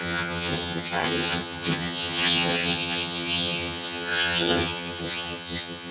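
French bulldog puppies whining and squeaking in short high cries while pawing and lapping at water in a plastic paddling pool, with small splashes.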